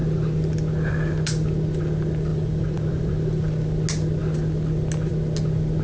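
A few light, sharp clicks of a folding knife's handle scale and blade being handled as the scale is fitted over the pivot and bearings, the clearest about a second and a half and four seconds in, over a steady low hum.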